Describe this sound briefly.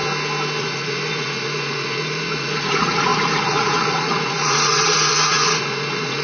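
Scuba diver breathing through a regulator, recorded underwater.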